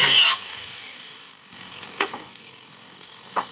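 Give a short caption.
Small two-stroke chainsaw cutting down through wooden boards. Its engine pitch sags under load in each cut and climbs again between cuts, several times over.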